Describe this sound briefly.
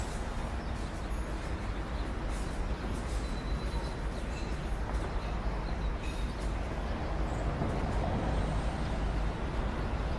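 Steady low rumble with hiss, a constant background noise.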